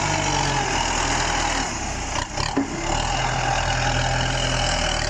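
Farm tractor's diesel engine running steadily as it works a muddy field, with a short dip and a knock about halfway through.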